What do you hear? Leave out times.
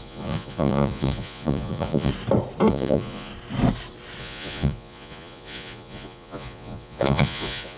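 Irregular clicks, knocks and rubbing of metal parts and tools being handled with gloved hands during reassembly of a snowmobile's chain case, sometimes in quick clusters, sometimes with short pauses between.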